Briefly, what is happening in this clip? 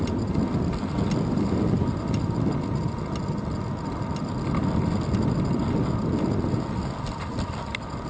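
Wind and road rumble picked up by a handlebar-mounted GoPro Hero 2 on a moving road bicycle: a steady low rushing.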